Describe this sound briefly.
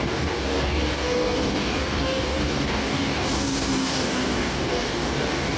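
Electric commuter train running past.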